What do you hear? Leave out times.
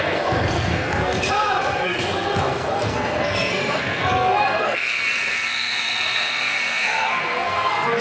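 Crowd voices in a gym with a basketball bouncing on the hardwood during play.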